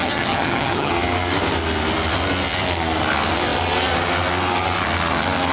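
Several kart-cross buggy engines racing on a dirt track, revving up and down at overlapping pitches over a steady low drone.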